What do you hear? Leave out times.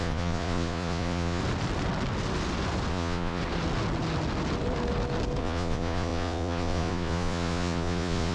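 Motorcycle engine running at speed. Its pitch rises as it accelerates and drops back at each gear change, over constant wind rush.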